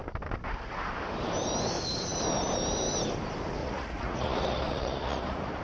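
Loud wind rushing and buffeting over the microphone of a paraglider in flight during acro manoeuvres. A thin, high whistle comes in about one and a half seconds in and fades out about two seconds later.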